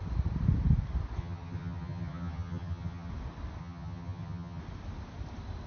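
Wind on the microphone of a handheld camera outdoors: a low rumbling buffet, strongest in about the first second, then a steady low hiss.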